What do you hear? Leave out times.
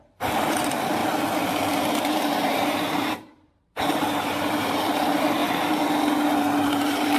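Sonifer single-speed hand blender running immersed in thin rice porridge, a steady motor whir with a low hum, puréeing the porridge smooth.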